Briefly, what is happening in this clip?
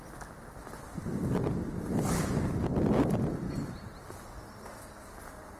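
Footsteps on paving stones while walking.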